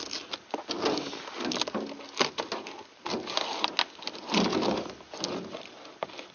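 A cardboard parcel box's packing tape being picked at and torn by hand: irregular scratching, crinkling and tearing of tape and cardboard.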